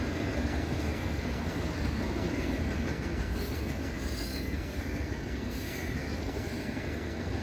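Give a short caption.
A Norfolk Southern manifest freight train led by a GE AC44C6M locomotive sounds its multi-note air horn.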